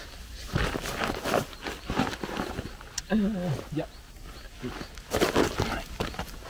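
Footsteps and handling noises on dirt ground, with one sharp knock a little past halfway.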